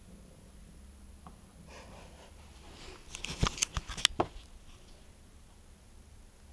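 LEGO cargo train colliding with plastic freight wagons: a soft rattle of moving wheels, then a quick cluster of sharp plastic clicks and clatters about three seconds in as the bricks and wheels knock together.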